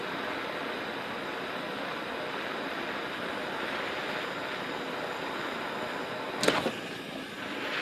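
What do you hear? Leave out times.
Handheld gas bottle torch burning with a steady hiss.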